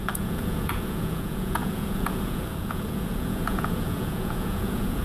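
A few irregular, sharp clicks of a computer mouse over a steady low hum and hiss of room noise.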